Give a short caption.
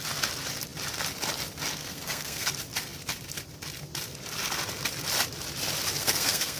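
A bag being squeezed and kneaded by hand with wet bannock dough inside, giving a continuous run of small rapid crackles and rustles.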